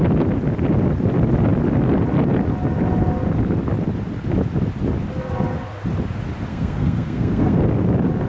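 Diesel freight locomotive working under load, a steady low rumble heard from afar, with wind buffeting the microphone.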